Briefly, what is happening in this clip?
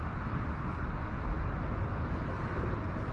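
Wind buffeting the camera microphone: a steady, uneven low rumble with a hiss over it.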